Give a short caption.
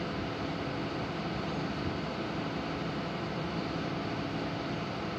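SANY hydraulic excavator's diesel engine running steadily as it digs, with a few short knocks.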